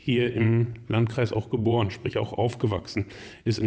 schlagsdorf - im grenzhuus
Produktion: Deutschlandradio Kultur/Norddeutscher Rundfunk 2009
Schaalsee Biosphere Reserve, Schlagsdorf, Germany, 8 August 2009